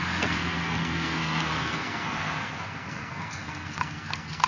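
A car passes on the road. Then, from about three and a half seconds in, a horse's hooves clip-clop on the pavement in an even trot, about three strikes a second, as it pulls a buggy past.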